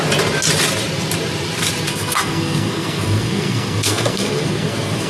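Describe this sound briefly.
Scattered light clicks and knocks from handling tools and materials, over a low steady hum.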